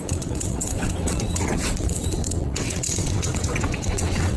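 Two small dogs scuffling in play on a leather sofa: a stream of quick scratches and clicks from their paws and claws on the leather.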